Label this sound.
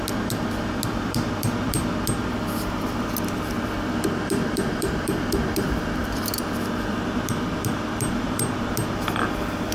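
hammer on anvil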